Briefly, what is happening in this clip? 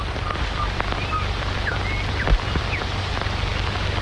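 Worn old film soundtrack with steady hiss and low hum.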